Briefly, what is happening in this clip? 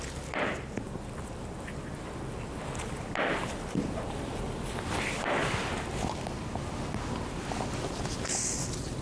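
Squeezed plastic applicator bottle of perm solution.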